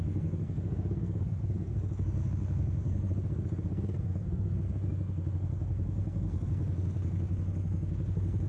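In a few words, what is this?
motorcycle engine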